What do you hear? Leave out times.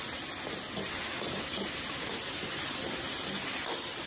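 Spices and hotpot base sizzling in hot oil in a steel wok while a ladle stirs and scrapes through them, with a few light ladle clinks against the wok.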